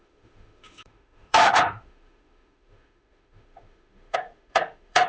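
Kitchenware being handled during dough making: one loud clatter with a brief ring about a second in, then three sharp knocks in quick succession near the end.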